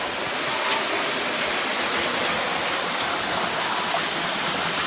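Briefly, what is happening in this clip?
Steady rush of a small waterfall and stream water pouring over rocks into a pool.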